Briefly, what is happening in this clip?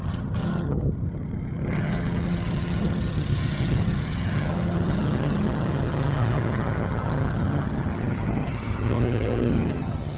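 Lawn mower running steadily while being pushed across grass, a constant motor hum under a rushing whirr of the blade and cutting.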